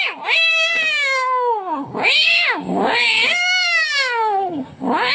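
A man imitating two cats fighting, voicing a run of long drawn-out yowls into a microphone, each rising and then sliding down in pitch.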